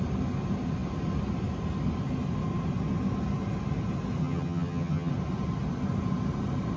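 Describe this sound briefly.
Johnson Controls gas furnace running with a steady low hum during its third ignition try.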